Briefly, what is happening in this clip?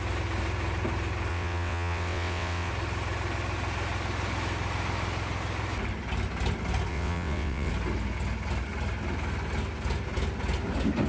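A Sonalika Sikandar tractor's diesel engine runs steadily while its hydraulic tipping trailer is raised and dumping soil.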